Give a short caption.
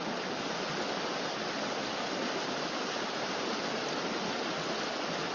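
Mountain creek rushing steadily over rocks in a small rapid, a loud, even rush of water.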